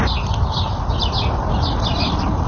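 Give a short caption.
Wood fire of small sticks crackling and popping irregularly, over a low rumble.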